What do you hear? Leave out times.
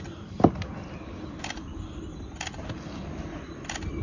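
Shovel working damp, dark earth: faint scraping and shifting of soil.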